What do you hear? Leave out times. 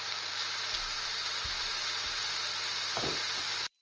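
Pork steaks sizzling loudly in hot oil in a frying pan, with a few small knocks as the meat is handled.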